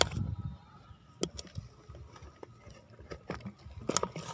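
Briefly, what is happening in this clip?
Plastic water bottle being handled close up.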